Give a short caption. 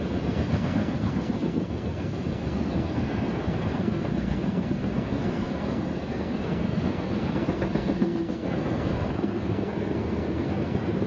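A long freight train of covered hopper cars rolling past at speed: a steady rumble and clatter of steel wheels on the rails.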